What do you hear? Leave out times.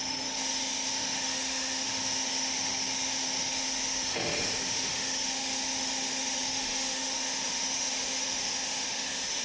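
Steady hum of a running motor, with several fixed tones and a high hiss, broken by a few short knocks.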